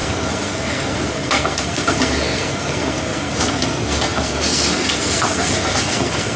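Fabric rustling as hands fold, smooth and pin a cotton bag lining, with a few small clicks and taps over a steady low hum.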